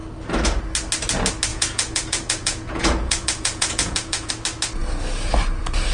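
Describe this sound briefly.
Kitchen knife cutting daikon radish into sticks on a wooden cutting board.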